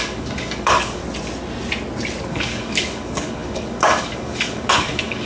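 A spoon clinking and scraping against a stainless steel mixing bowl as raw shrimp are tossed in dry seasoning: four sharp clinks, with quiet stirring of the shrimp between.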